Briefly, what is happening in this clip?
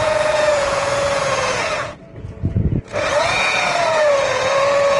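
Corded electric drill with a hole saw cutting into a block of wood, its motor whine dipping and recovering in pitch as the cutter bites.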